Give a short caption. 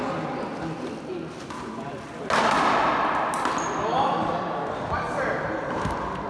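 Paddleball rally on an indoor court.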